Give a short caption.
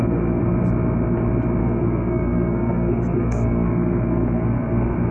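A steady hum made of several unchanging tones, with faint, scattered small clicks over it.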